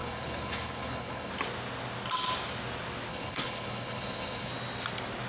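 Scattered sharp metal clicks and clinks, about six, from the spray gun and its adjustable clamp-on gun holder on an airless line striper being handled and set in position; the loudest click comes a little past halfway. A faint steady low hum runs underneath.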